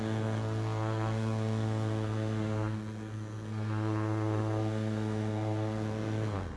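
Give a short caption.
Motor-driven propeller of a radio-controlled ASW28 model sailplane, heard from on board, running with a steady hum.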